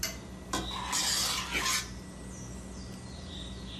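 A metal spoon knocking twice against a stainless steel bowl, then scraping round it for about a second while scooping up thick custard cream.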